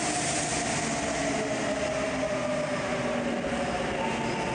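Kintetsu electric train pulling into the station platform: a steady rumble of wheels on rails with a motor whine that slowly falls in pitch as the train slows.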